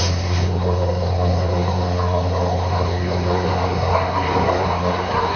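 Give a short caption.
Portable air-driven water-well drilling rig working: its small engine runs with a steady hum.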